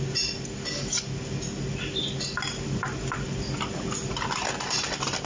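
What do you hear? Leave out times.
A metal spoon scraping and clinking against a ceramic bowl as thick labneh is spooned in, with scattered light knocks and clinks.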